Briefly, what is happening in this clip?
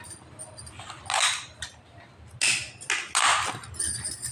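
Cut pieces of blouse fabric rustling as they are handled and moved on a table: a few short rustles.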